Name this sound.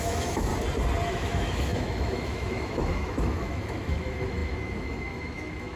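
tram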